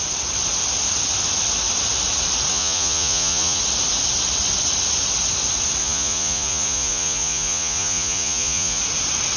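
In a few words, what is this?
insects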